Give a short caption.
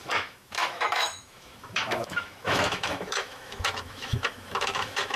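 A wrench and cable lugs clicking and knocking against the metal terminal studs of a battery wiring block as heavy battery cables are bolted on, in an irregular string of sharp clinks.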